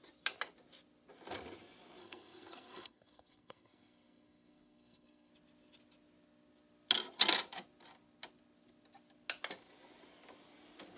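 DVD player disc tray in use: a button click, then the tray motor whirring briefly as the tray slides out. Later a plastic disc clatters sharply into the tray, which is the loudest moment, followed by a couple of clicks and the tray motor running again more faintly as it closes.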